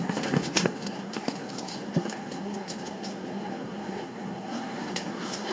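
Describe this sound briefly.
Cat crunching dry kibble from a bowl.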